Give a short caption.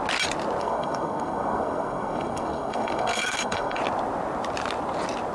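Sneaker soles shifting on loose gravel with scattered small clicks, and a plastic model Ferrari toy car being pressed underfoot. Two louder crackling bursts come from the car under the shoe's weight.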